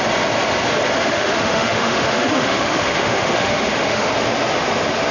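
Steady, even whooshing noise of a running fan with a faint hum, typical of a kitchen exhaust fan running over the stove.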